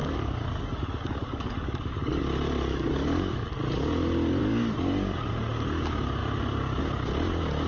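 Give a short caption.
KTM 350 XC-F dirt bike's single-cylinder four-stroke engine running hard on a trail ride, its pitch rising and falling over and over with the throttle.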